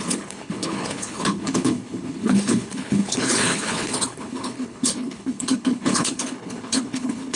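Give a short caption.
A sheet-steel tent wood stove being handled and unpacked: irregular light metal clinks, knocks and scrapes as its parts are pulled out and fitted.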